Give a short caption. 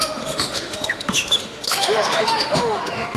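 A basketball bouncing repeatedly on a hardwood gym floor during live play, mixed with indistinct voices and shouts in the gym.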